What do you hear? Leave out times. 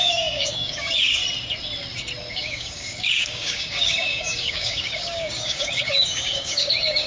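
A morning chorus of many songbirds singing and calling over one another: short chirps, whistles and trills.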